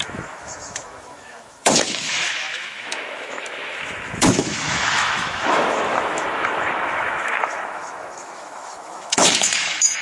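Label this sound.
rifle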